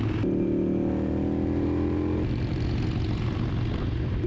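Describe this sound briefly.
Harley-Davidson V-twin motorcycle engine running on the road under a haze of wind noise. The engine note holds steady.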